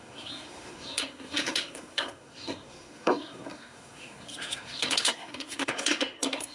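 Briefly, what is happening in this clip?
Metal clicks, taps and scrapes of bolts, nuts and a spanner being handled and fitted to the steel bed of a GMC ML100 wood lathe, bolting its two halves together.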